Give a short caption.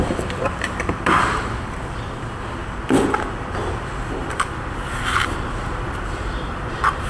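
A handful of scattered sharp clicks and knocks from kitchen things being handled.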